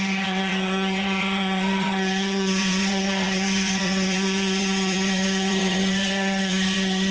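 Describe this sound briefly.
Cordless power cold knife running steadily, an even-pitched buzzing hum that holds throughout, as its oscillating blade cuts through the urethane bonding a broken rear window glass into the cab frame.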